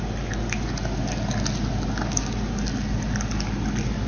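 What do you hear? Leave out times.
Maltese dog chewing a dried pig ear slice: irregular sharp crunches and clicks of teeth on the hard chew, over a steady low hum.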